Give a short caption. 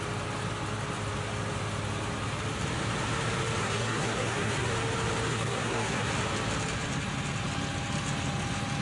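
New Holland tractors' diesel engines running steadily at work in a sugar-beet harvest.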